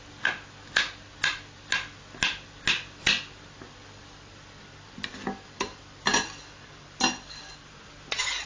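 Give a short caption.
Kitchen knife cutting beetroot on a thin plastic cutting mat, each stroke a sharp tap on the board: a few scattered taps.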